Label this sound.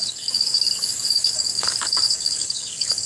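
insect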